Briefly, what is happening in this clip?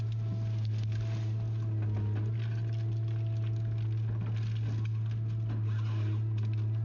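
Tigercat 855C harvester's engine running in a steady low drone, heard from inside the cab. Frequent sharp cracks and snaps come over it as small hardwood stems and branches break in the LogMax 7000 harvester head.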